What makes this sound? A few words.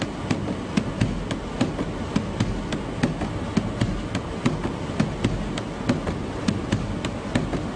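conveyor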